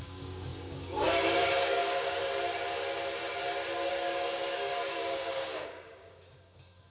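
Steam whistle of Nickel Plate Road No. 765, a 2-8-4 Berkshire steam locomotive, blowing one long blast of several tones at once. The blast swells in about half a second in, is full from about a second and a half, and dies away about five and a half seconds in, over a low rumble.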